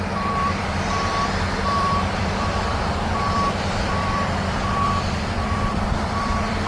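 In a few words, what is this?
backup alarm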